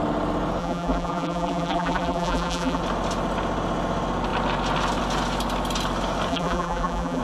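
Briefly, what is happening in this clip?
Machine engines running, their pitch shifting a few times as they are throttled.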